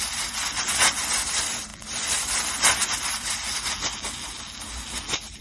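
Dry green floral foam crunching and crumbling as a metal bottle opener handle is pressed into it: a faint steady crackle with a couple of louder crunches.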